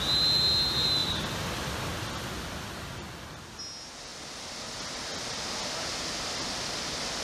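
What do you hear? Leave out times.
Whitewater of the Rogue River's rapids at Rainie Falls rushing as a steady noise.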